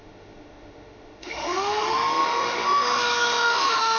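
Bosch GHO 6500 650 W electric hand planer switched on about one and a half seconds in: its motor spins up with a quickly rising whine, then runs steadily at full speed.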